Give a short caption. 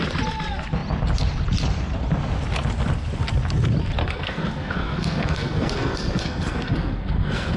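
Airsoft rifle firing on full auto.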